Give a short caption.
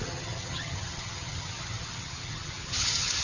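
Ribeye steak sizzling on a ridged grill plate, with a steady low hum underneath.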